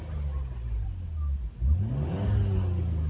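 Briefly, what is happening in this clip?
Nissan Skyline GT-R R34 V-Spec II's RB26DETT twin-turbo straight-six revved with the car standing still.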